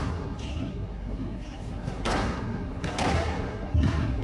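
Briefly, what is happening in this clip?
Squash rally.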